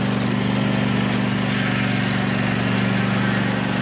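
Zero-turn riding mower's engine running steadily at a constant speed, heard from the driver's seat.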